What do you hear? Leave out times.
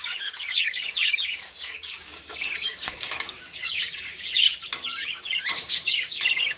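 A flock of budgerigars chattering: many short, high-pitched chirps and warbles overlapping without a break.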